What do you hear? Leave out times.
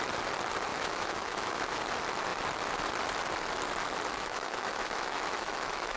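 Steady, even rainfall, a dense continuous patter of drops.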